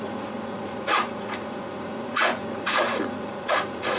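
A wine taster drawing air through a mouthful of white wine to aerate it on the palate: five short, hissing slurps at uneven intervals.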